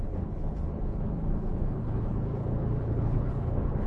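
A bus engine running steadily under way, with a constant low hum and road noise heard from inside the passenger cabin.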